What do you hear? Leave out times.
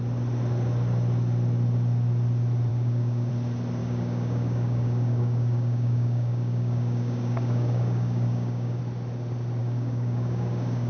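Twin-engine Cessna 310Q in flight: the steady drone of its two six-cylinder Continental piston engines and propellers, heard in the cabin.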